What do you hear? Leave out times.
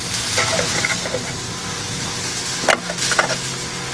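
Rectangular magnets clacking one after another onto a steel discharge chute, several sharp clicks, over a steady hiss and hum from the running separation machinery.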